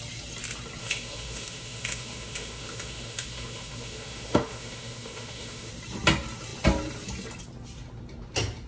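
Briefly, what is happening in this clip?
A pot of water at a hard boil, hissing and bubbling steadily.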